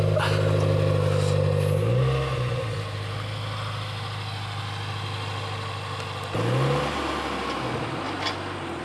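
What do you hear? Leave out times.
Subaru WRX's flat-four engine idling through a new aftermarket exhaust with a steady low note.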